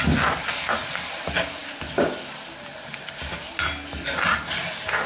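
A steel spoon stirs and scrapes a wet tomato-onion masala around a black iron kadai, with several scraping strokes over a steady sizzle of the mixture cooking. The strokes come thickest near the start and again about four seconds in.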